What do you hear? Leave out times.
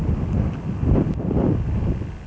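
Wind buffeting a camcorder microphone in gusts, with quieter lulls between them.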